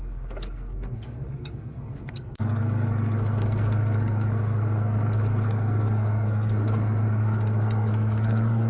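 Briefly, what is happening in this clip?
Old Chevrolet farm truck's engine running, heard from inside the cab as it pulls away.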